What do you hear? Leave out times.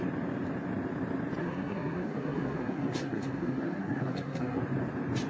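Steady background noise of a workroom, an even rumble with no changes in level, with a few faint, light clicks scattered through it.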